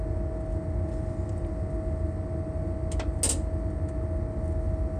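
Steady machinery hum aboard a towboat, a constant low rumble with a steady mid-pitched tone, broken by one short, sharp hissing sound a little past the middle.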